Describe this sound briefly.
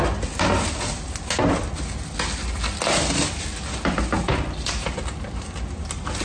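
Kitchenware being handled and set down on a hard surface: irregular knocks and clatter, a few louder ones among lighter clicks.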